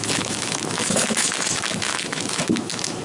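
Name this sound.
dog paws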